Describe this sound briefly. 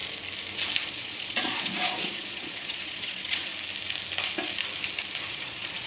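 Onions and chillies sizzling in hot oil in a steel kadai, with a steel ladle scraping and knocking against the pan as cooked rice is stirred through the tempering.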